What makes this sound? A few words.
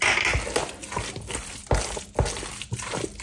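food mixing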